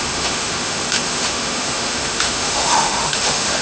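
A few faint, sharp clicks of a computer mouse button, about a second apart, over a steady low hiss.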